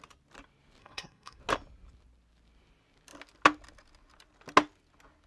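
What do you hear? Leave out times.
Clicks, knocks and rattles of plastic parts being handled and fitted on the stripped base of a Hoover Junior upright vacuum cleaner.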